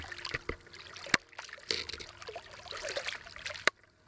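Shallow water splashing and trickling as a caught eel thrashes, broken by about half a dozen sharp knocks, with a brief lull about three and a half seconds in.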